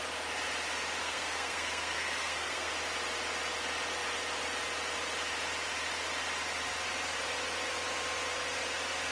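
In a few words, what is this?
car engine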